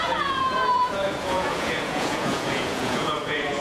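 Spectators shouting, loudest in the first second, over the steady splashing of swimmers racing freestyle.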